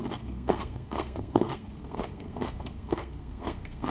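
Chewing a crunchy pickled gherkin with the mouth closed: steady crisp crunches, about two to three a second.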